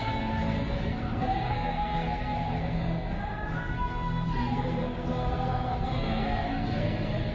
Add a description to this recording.
the event against nuclear power, Sony PCM D50 + Soundman OKM II